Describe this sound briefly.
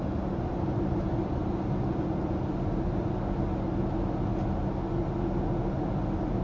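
Steady in-flight cabin noise of a Boeing 737-800: a constant rush of air with a low engine drone and two steady hum tones beneath it.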